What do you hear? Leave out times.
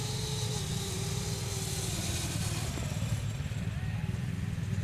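Racing snowmobile engines running and revving on a snocross track.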